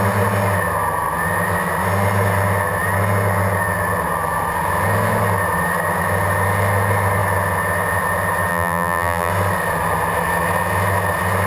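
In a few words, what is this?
drone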